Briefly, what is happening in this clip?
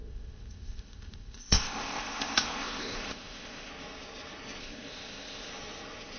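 A few light clicks of metal parts being handled.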